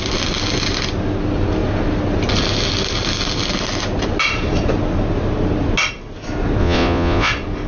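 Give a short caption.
Electric arc welding on steel rebar.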